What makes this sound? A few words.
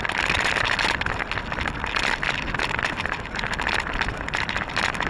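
wind noise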